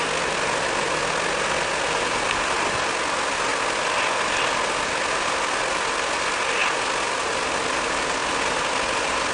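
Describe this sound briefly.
Steady car noise heard inside the cabin while driving on a wet road: engine and tyre hiss.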